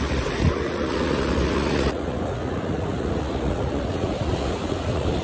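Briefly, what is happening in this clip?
Surf breaking on a sandy beach, a steady wash of waves, with wind buffeting the microphone in gusts. The background changes abruptly a few times as the shots cut.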